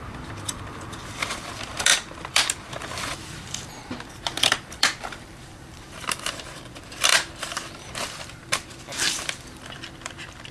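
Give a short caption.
Sharp plastic clicks and knocks as a black plastic Ram pickup grille is handled and turned over, with paper crinkling underneath.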